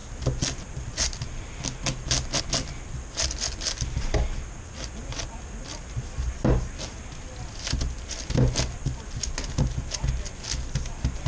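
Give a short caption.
MoYu Meilong 10x10x10 puzzle cube being turned one-handed during the centers stage: a quick, irregular run of plastic clicks and clacks as layers are turned, with a few sharper clacks.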